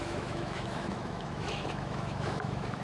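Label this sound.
rooster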